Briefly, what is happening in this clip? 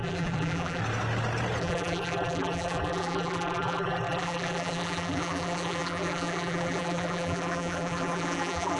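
Tank's diesel engine running loud and steady as the armoured vehicle drives past close by, with a low hum under the engine noise.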